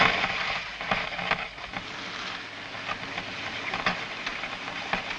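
An old open roadster being pushed and rolling over snow: a steady crackling, crunching noise with many small clicks, loudest in the first second.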